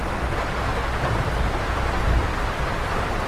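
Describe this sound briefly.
Steady, even rainfall.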